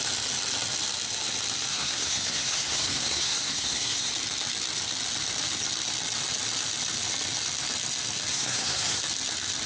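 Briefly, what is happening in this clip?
Small DC electric motor running fast through its reduction gearbox and gear train, the gear teeth making a steady, dense whirring clatter as they turn a paper pinwheel.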